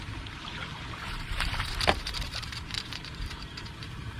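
Steady wind rumble on the microphone of a boat-mounted camera. About one and a half seconds in comes a short clatter of clicks and knocks, the loudest a sharp knock about halfway through, as an angler swings the rod up to set the hook.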